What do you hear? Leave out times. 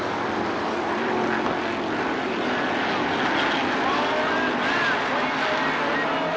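A pack of winged dirt-track sprint cars' V8 engines racing at full throttle, taking the green flag.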